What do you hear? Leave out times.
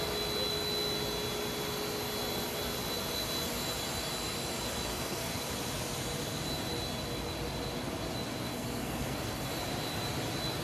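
A plastic blown-film co-extrusion line (FK/BFS-55/65/55-1400-TS) running. It makes a steady machine-hall rush of noise with a few high, steady whining tones on top, unchanging throughout.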